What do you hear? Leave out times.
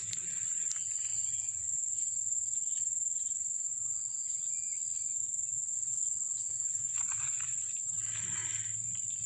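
Steady, shrill insect chorus, one unbroken high-pitched drone, with a few faint brief sounds coming and going beneath it.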